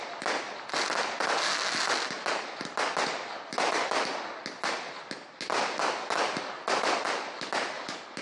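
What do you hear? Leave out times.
Category 2/3 consumer fireworks firing in quick succession: a dense run of sharp bangs with crackling stars.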